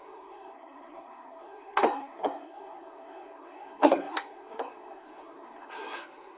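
Kitten knocking against and pawing at a cardboard shoebox on carpet: about five short knocks in two quick clusters, then a softer scrape near the end, over a faint steady hum.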